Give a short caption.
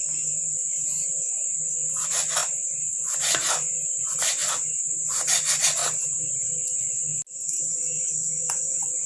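Kitchen knife cutting raw potato slices into sticks on a wooden chopping board: about eight short, soft knocks of the blade through the potato onto the board, spaced irregularly.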